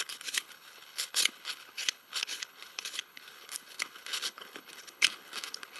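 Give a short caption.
Kitchen knife cutting and peeling raw potatoes by hand.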